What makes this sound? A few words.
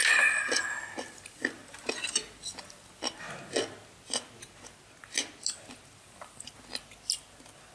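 chewing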